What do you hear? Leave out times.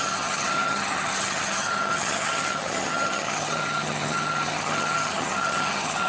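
Tigercat 726M mulcher running under load, its engine and Rowmec-style cutterhead giving a loud, steady machine noise.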